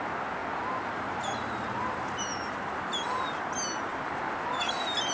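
Gulls calling as they wheel overhead: short, high calls repeated every second or so, several close together about five seconds in, over a steady background hiss.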